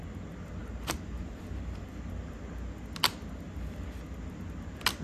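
Lorcana trading cards handled one at a time from a pack: three sharp card snaps, about two seconds apart, over a faint low room hum.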